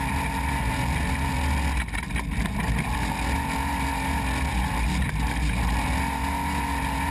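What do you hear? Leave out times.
Off-road desert race truck driven hard over a rocky dirt track, heard from an onboard camera.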